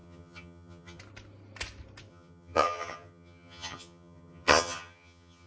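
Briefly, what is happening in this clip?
A metal spoon knocking and scraping against a stainless steel bowl of sauced chicken wings: scattered clicks.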